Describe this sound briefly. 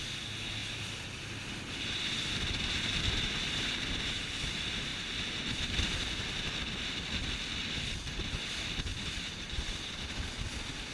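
Wind buffeting the microphone and water rushing past a fast-moving motorboat.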